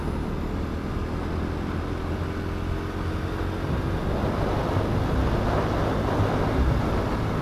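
Honda Supra underbone motorcycle's single-cylinder four-stroke engine running steadily while riding, with a rushing noise of wind and road that grows louder about three and a half seconds in.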